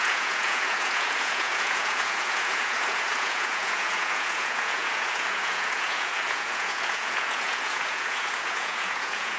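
Audience applauding steadily, sustained clapping from a large crowd.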